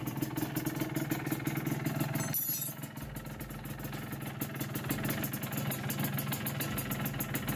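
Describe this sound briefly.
Suzuki TS125's single-cylinder two-stroke engine idling steadily.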